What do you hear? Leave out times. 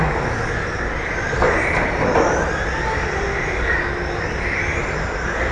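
Several 1:10 electric RC GT cars with 17.5-turn brushless motors racing: a high-pitched motor whine that rises again and again as the cars accelerate out of the corners.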